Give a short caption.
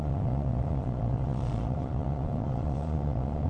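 Steady low rumble of a vehicle engine running.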